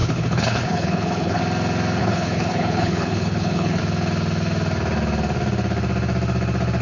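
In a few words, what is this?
motorcycle engine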